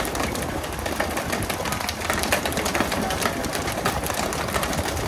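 Boat engine running steadily, with a rapid, irregular clatter of sharp clicks over it.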